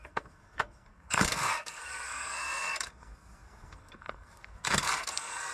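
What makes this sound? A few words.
power wrench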